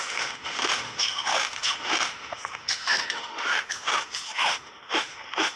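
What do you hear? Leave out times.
Big mouthfuls of matcha-powdered shaved ice being bitten and chewed close to a clip-on microphone, a dense run of irregular crisp crunches.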